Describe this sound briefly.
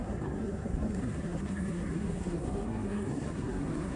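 Yamaha RD350 (Rajdoot RD350 High Torque) air-cooled two-stroke twin running under way, heard from a motorcycle riding alongside and mixed with that bike's own engine and road noise. The exhaust note holds steady, its pitch drifting gently up and down with the throttle.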